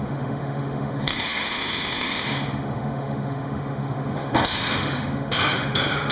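MIG welder tacking the steel bars of a gate frame: one crackling weld of about a second and a half, then four short tacks in quick succession near the end.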